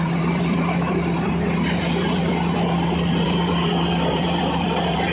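Large ro-ro passenger ferry's diesel engines running steadily while berthed: a constant low hum with an even rumble underneath.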